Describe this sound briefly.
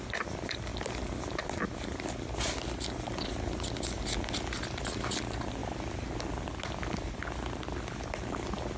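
Kitten purring steadily close up, a low continuous rumble, with scattered small clicks and rustles of handling and fur.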